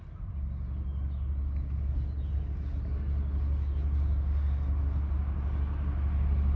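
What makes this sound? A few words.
boat engine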